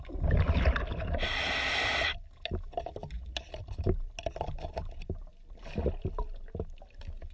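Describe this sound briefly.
Underwater: a hand scraper scraping and clicking against a boat hull's grated through-hull intake strainer as it knocks off marine growth, in short irregular strokes.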